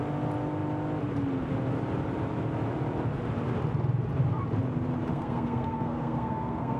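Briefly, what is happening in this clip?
BMW E36 328i's 2.8-litre straight-six, fitted with an M50B25 intake manifold, run hard on track, heard from inside the cabin.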